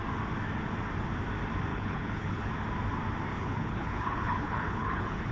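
Steady low rumble of airport apron noise from jet aircraft and ground service vehicles.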